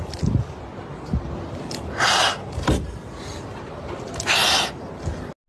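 Frightened kittens hissing defensively: three short breathy hisses about two seconds apart, with a few low thumps in between.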